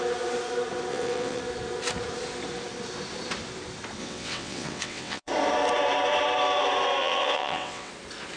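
Recording of a large choir, played back from a phone speaker into a microphone: a long held chord dies away, the sound cuts out completely for an instant about five and a half seconds in, then a louder sustained chord sounds and stops abruptly near the end.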